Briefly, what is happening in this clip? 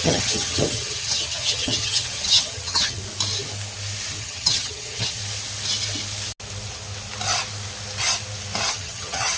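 Perforated metal spatula scraping and clicking against a wok as egg, shredded chicken and cabbage are stir-fried, over a steady sizzle. The clatter comes in runs of quick strokes, with a low steady hum underneath.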